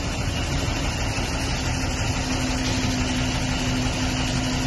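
Vehicle engine running steadily with a low hum, heard from inside the cab while driving, over a steady hiss of tyres on a wet, flooded road.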